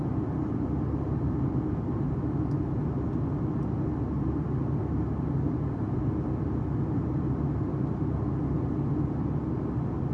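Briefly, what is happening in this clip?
Steady, loud drone of a Boeing 757-300's jet engine and rushing air, heard inside the cabin from a seat beside the engine in flight, with a low hum running under the roar.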